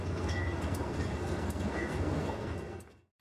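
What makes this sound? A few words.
train horn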